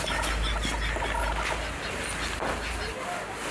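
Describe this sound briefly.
Birds chirping faintly in the background.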